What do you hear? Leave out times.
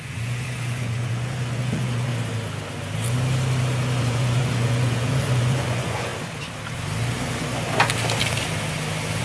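Toyota FJ Cruiser's 4.0-litre V6 engine revving in long pulses of throttle as it crawls over boulders.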